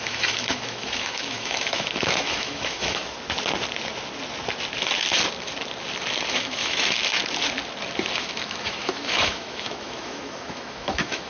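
Packaging being handled and unwrapped: irregular crinkling and rustling, loudest about five and a half seconds in.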